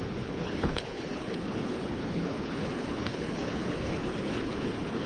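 Ocean surf washing steadily, with wind rumbling on the microphone. A single sharp click about a second in, with a couple of fainter ticks after it.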